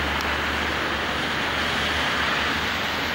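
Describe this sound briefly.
Steady road traffic noise: the hiss of passing cars with a low engine hum beneath it that swells and fades slowly.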